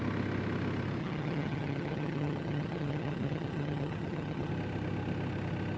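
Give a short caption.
Mini excavator's diesel engine running steadily at an even speed as its stick is drawn in and the bucket curled.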